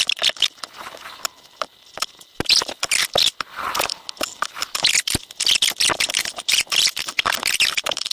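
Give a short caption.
Hands crimping insulated spade connectors onto wire with multitool crimping pliers, with the parts being handled on a tabletop: a few soft knocks.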